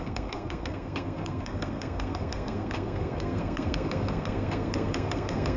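Rapid, irregular clicking, several sharp clicks a second, over a low steady hum.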